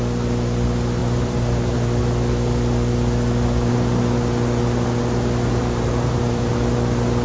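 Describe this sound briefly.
Steady electrical mains hum with a faint hiss, the background noise of an old videotape recording.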